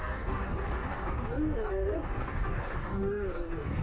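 Wind buffeting the helmet camera's microphone and tyres rumbling over a gravel track as a tandem downhill tricycle rolls fast downhill. Two drawn-out, deep shouts from the rider, slowed down in a replay, come about one and a half seconds in and again near the end.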